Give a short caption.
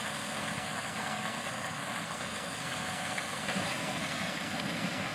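A Gleaner S77 combine running steadily as it harvests corn, its engine and threshing works making a constant drone.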